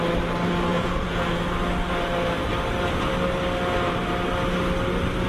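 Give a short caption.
Massey Ferguson 2640 diesel tractor working under load, driving a JF trailed forage harvester that chops grass and blows it into a trailer.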